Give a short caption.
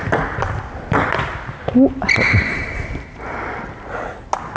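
Table tennis rally.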